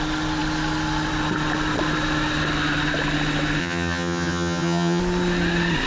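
Electric motor inside an RC model submarine running underwater with a steady whine, stepping up slightly in pitch about four and a half seconds in and stopping about a second later.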